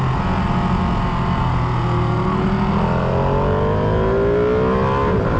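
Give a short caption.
Ducati Panigale V2's V-twin engine heard from the saddle under hard riding, its pitch repeatedly rising as it accelerates and dropping as the rider shifts or backs off, with wind rushing over the helmet.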